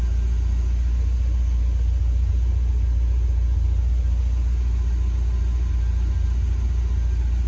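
1976 Corvette Stingray small-block V8, running on its freshly rebuilt Quadrajet four-barrel carburetor, idling with a steady low rumble.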